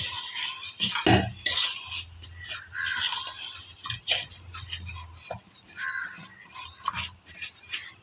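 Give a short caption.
A hand mixing and kneading soft flour dough in an aluminium bowl, with a few sharp knocks against the bowl.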